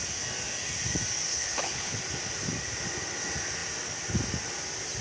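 Vegetables sizzling in a steel wok: a steady high hiss, with a few faint knocks.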